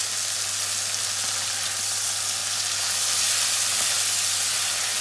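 Thin beef tenderloin steaks frying in melted butter in a cast-iron skillet: a steady sizzle that grows slightly louder about halfway through.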